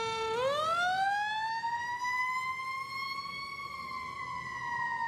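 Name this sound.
siren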